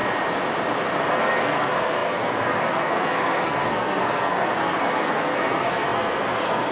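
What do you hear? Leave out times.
Steady, even roar of city noise heard from high above the street, with a thin high whine running through it.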